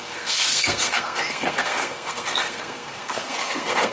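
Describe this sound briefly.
Tarkett Vericore floating vinyl plank scraping and rubbing against the floor and wall edge as it is worked into place by hand.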